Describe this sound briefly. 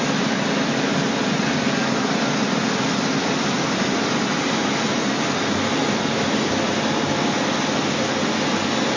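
A plastic film washing line running: the paddle rollers of a floating washing tank churning water and plastic flakes, with the plant's motors giving a steady, loud machinery din.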